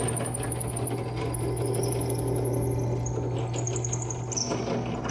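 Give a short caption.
Benchtop drill press running, its bit drilling through a wooden frame part with plywood shims beneath. The motor hums steadily.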